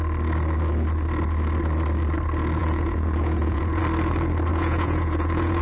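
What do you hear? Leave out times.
A small aluminium boat's outboard motor running steadily while under way.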